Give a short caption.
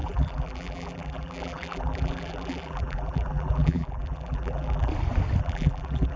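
Brook water running steadily over stones.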